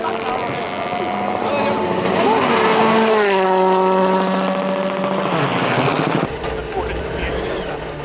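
Volkswagen Polo R WRC rally car on a gravel stage at full throttle. Its 1.6-litre turbocharged four-cylinder engine note climbs and falls in pitch through gear changes, loudest about three seconds in, with gravel spraying. It changes abruptly about six seconds in to a lower rumble.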